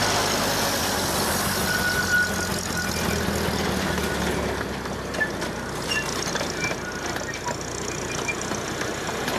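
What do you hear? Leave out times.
Ride-on 15-inch-gauge locomotive running past with its engine droning, pulling its cars, and the steel wheels clicking on the track.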